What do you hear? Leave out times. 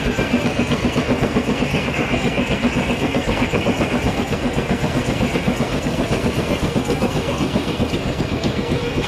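Portable steam engine running steadily, with fast, even exhaust beats and a hiss of steam.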